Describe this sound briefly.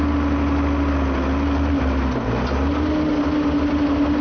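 Diesel engine of a 6x6 Mercedes-Benz off-road trial truck working hard at low speed, its pitch swelling and sagging again and again as the throttle is worked over the obstacles.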